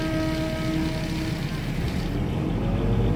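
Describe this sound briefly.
Diesel train engine revving up as the train pulls away from a station.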